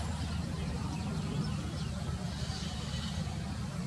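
Steady low outdoor rumble, like distant traffic, with a few faint high chirps.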